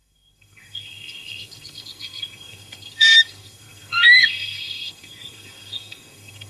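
Canada geese calling: a short, loud honk about three seconds in, then a longer, louder call about a second later. Other birds chirp faintly in the distance throughout, and a high falling note comes near the end.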